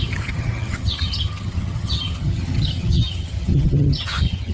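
Small birds chirping: a string of short, high chirps repeating every half second or so, with a few low thuds about halfway through.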